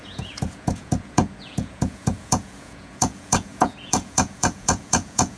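Small hammer driving nails into the corner of a wooden AZ beehive frame: a quick run of sharp taps, about four a second, starting light and growing louder, with a short pause a little past halfway.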